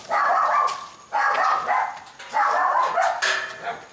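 A dog barking in three loud bouts about a second apart, with a short sharp sound near the end.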